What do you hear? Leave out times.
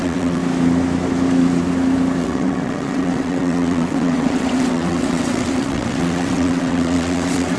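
Motorboat engine running under way at a steady speed, a constant low drone, mixed with wind buffeting the microphone.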